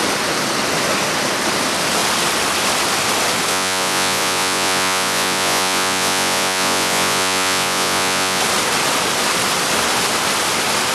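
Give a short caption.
Steady rush of water from a rocky stream with small cascades.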